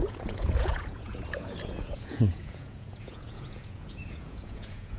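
Lake water lapping and sloshing around a wading angler, with an irregular low rumble of wind on the microphone and a few faint high chirps.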